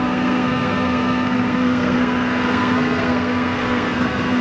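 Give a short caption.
Steady machinery drone with several held hum tones over a noisy rush.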